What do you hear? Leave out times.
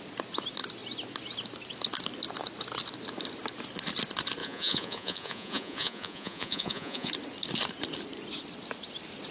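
Small irregular clicks and crackles of hands unhooking a metal spinner lure from a small pike's mouth.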